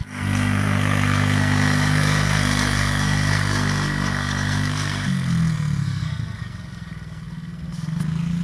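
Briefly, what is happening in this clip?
The small engine of a Kazuma Falcon 90cc youth quad runs as it is ridden around a field. Its note holds steady.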